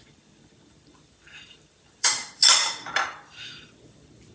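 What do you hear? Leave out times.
A metal spoon clinking against a glass mixing bowl while scooping out a chopped vegetable filling.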